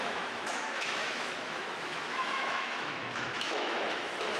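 Ice hockey game play in a rink: skates scraping on the ice and a few sharp knocks from sticks and puck, with players and spectators calling out.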